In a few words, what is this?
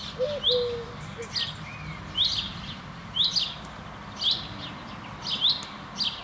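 bird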